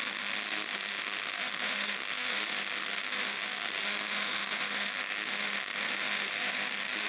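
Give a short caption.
PAW 55 model diesel engine, a tiny single-cylinder two-stroke, running steadily at high speed with its propeller spinning, a constant high-pitched buzz.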